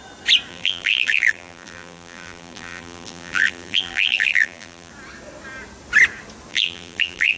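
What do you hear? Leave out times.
Red-whiskered bulbul singing.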